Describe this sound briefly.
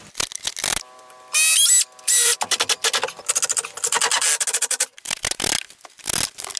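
Timber slats and boards being handled and set in place, giving many short knocks and clacks of wood on wood.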